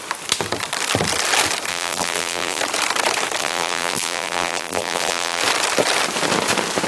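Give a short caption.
Steady heavy rain falling, with many sharp cracks and snaps scattered through it as wet branches are broken and dragged for firewood.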